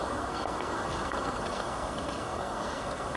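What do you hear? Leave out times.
A steady chorus of waterbirds calling across open water, ducks and black swans among them.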